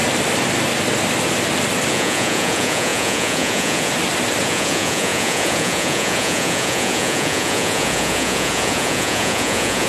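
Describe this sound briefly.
Heavy rain pouring down on a wet paved street, a dense steady hiss of drops splashing on the road and puddles.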